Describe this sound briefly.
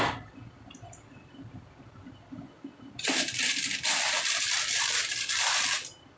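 Kitchen prep handling.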